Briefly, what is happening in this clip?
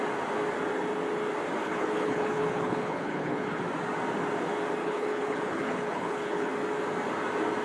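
Hoover WindTunnel vacuum cleaner running steadily: an even rush of air with a constant motor hum, swelling slightly now and then.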